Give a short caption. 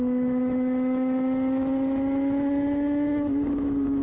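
Kawasaki ZX-10RR's inline-four engine running through an Arrow exhaust with the baffle (dB killer) removed, ridden at a steady cruise. It makes a loud, steady drone whose pitch rises slowly.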